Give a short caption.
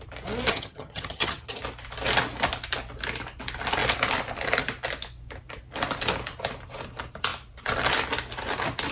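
Plastic zip-top storage bag crinkling and crackling as it is handled and opened, in irregular clusters of small clicks with short lulls between them.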